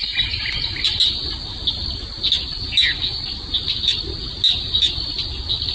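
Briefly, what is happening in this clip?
Swamp wildlife chorus.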